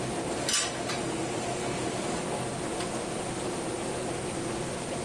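Steady loud drone of running shop machinery with a low hum, and one sharp metallic click about a second in as the twisting wrench works the hot steel bar in the vise.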